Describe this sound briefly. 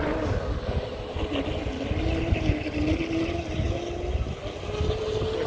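Radio-controlled model speedboats running on a pond: a thin motor whine that wavers and climbs in pitch as a boat speeds up, over a low rumble.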